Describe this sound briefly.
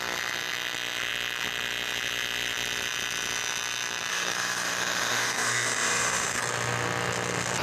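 AC TIG welding arc on 6061 aluminium from a Miller Syncrowave 250, buzzing steadily.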